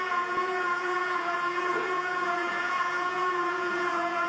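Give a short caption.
Construction machinery making a loud, steady whine at one unchanging pitch, with a few faint knocks underneath.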